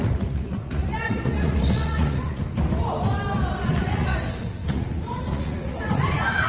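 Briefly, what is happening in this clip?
A basketball bouncing on a hardwood gym floor again and again as players dribble, with indistinct players' calls and voices echoing in a large hall.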